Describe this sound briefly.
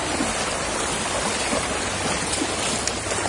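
Shallow river water running steadily over stones, with splashing as a person wades through it and sweeps a scoop net.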